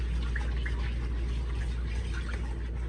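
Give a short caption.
A fork stirring a thin milk-based gravy mixture in a plastic bowl: soft liquid sloshing with scattered light clicks and scrapes, over a steady low hum.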